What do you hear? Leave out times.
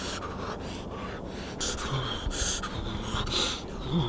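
A man panting and gasping in quick, irregular breaths.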